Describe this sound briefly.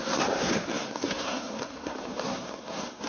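Nylon tent fabric rustling and crinkling in irregular bursts as it is pushed into its carrying bag, with the bag's zipper being worked along its edge.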